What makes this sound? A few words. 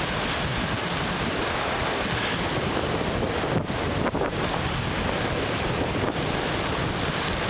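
wind noise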